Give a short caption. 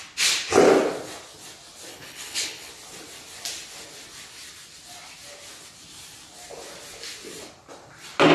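Marker rubbing and squeaking on a whiteboard during writing.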